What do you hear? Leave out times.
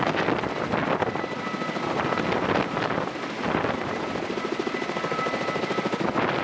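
Kamov Ka-32 twin-turbine helicopter with coaxial rotors lifting off and climbing away: a dense rotor wash with a rapid blade beat over a steady turbine whine. The rotor downwash buffets the microphone.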